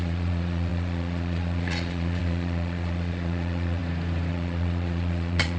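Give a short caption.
Metal spatula scraping and knocking against a metal kadhai as a thick curry is stirred: a few light scrapes.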